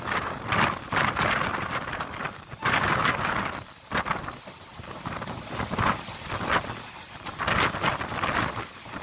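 Passenger train coach running along the track, heard from an open doorway: wind rushing and buffeting the microphone in uneven gusts over the rumble of the wheels on the rails, easing briefly about halfway through.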